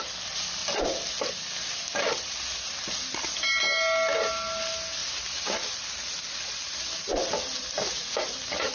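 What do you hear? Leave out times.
Spatula scraping and tapping in a nonstick wok as a spice paste with chilli is stir-fried.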